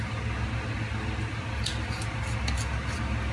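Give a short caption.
A few light, sharp clicks and ticks of a hex driver and small bolts against carbon-fibre frame plates as a bolt is screwed in by hand, over a faint low hum.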